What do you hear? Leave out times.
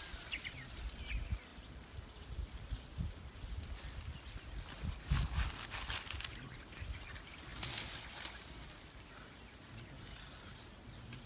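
A steady, high insect drone runs throughout. It is broken by a few brief snaps and rustles.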